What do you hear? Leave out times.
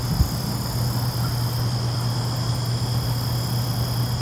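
Crickets trilling steadily in a continuous high chorus over a steady low hum.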